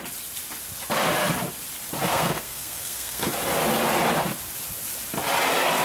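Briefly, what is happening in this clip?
Oysters in their shells being handled and sprayed with water.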